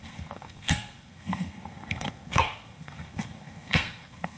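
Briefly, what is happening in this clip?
Sharp mechanical clicks from the throttle linkage on a Husqvarna 346XP chainsaw's Zama C1Q carburetor being worked by hand, engine not running.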